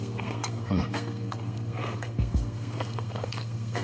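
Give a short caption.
Metal fork clicking and scraping against a plate while someone chews a mouthful of pasta. There are a few sharp clinks.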